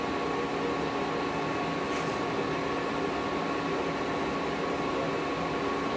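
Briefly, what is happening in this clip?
KSI SQC-38 CNC Swiss lathe giving a steady mechanical hum with two steady tones, one low and one higher.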